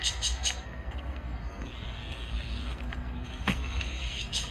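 Outdoor ambience: small birds chirping in short clusters near the start and again near the end, over a steady low rumble, with one sharp click a little before the end.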